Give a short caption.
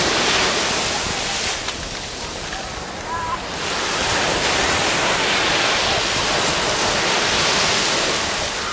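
Small surf breaking and washing up over the sand at the water's edge.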